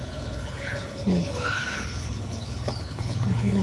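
Scissors snipping once through an eggplant stem, a short click about three seconds in, over a steady low hum.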